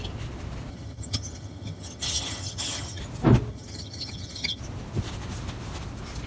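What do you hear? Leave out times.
Hand cleaning of old Stanley No. 5 plane parts: cloth rags rubbing and scrubbing over the metal parts and the wooden tote, in several stretches of scratchy wiping. Several sharp knocks of parts against the workbench come between them.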